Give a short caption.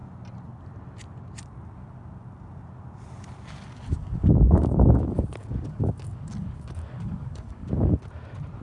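A 5-inch brown-wrap rocket firework: after some scattered knocks and thumps, a very loud sudden burst as it goes off.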